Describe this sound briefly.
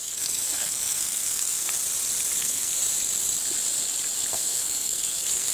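Pointed gourds sizzling steadily as they fry in hot oil in a steel wok.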